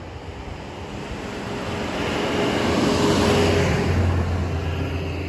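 A road vehicle passes close by: engine hum and tyre noise swell to a peak about halfway through, then fade away.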